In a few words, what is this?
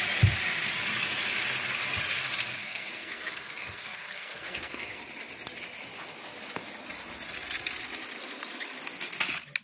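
toy train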